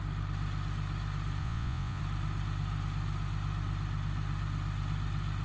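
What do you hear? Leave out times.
Diesel engine of heavy construction machinery running steadily at an even speed, a deep constant hum with no revving.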